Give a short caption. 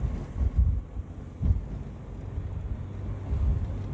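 Wind buffeting the microphone inside a moving small Chevrolet car, in uneven low gusts, over the steady hum of the engine and road noise.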